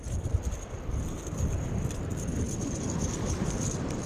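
Steady outdoor noise of wind rumbling on the microphone and surf washing against jetty rocks, with a faint steady high tone over it.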